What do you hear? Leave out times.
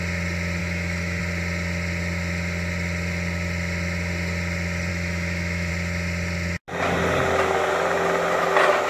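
Engine idling with a steady, even hum.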